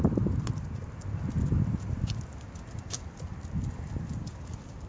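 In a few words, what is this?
traffic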